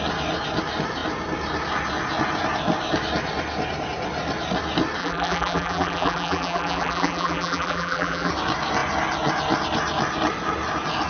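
Handheld butane torch flame hissing steadily as it is swept over wet poured acrylic paint to pop the surface bubbles.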